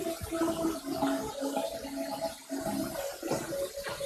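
Wrestlers' feet shuffling and thudding on a foam wrestling mat as two wrestlers step in and grip up, with a steady low hum underneath.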